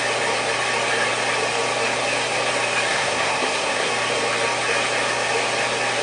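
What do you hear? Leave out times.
Small horizontal metal-cutting band saw running without load: a steady electric motor hum under an even rushing whir from the blade and drive.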